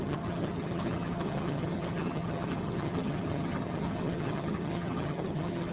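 ASTM vibratory cavitation apparatus, its horn oscillating at 20 kHz in water, driving a cloud of cavitation bubbles that erodes a sandstone specimen. It gives a loud, steady, dense noise with a low hum that starts abruptly.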